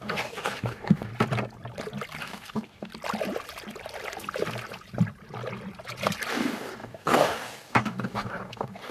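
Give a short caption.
A plastic bucket scooping and dumping muddy pond water by hand: repeated splashing and sloshing, the pond being bailed dry. It starts sparse.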